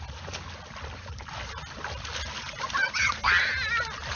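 Children's voices: a high, wavering excited shout or squeal about three seconds in, the loudest sound here.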